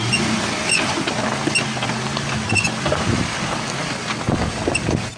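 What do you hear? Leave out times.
Toyota 4Runner's engine running at a low steady crawl over a rocky off-road track, with stones crunching and clicking under the tyres.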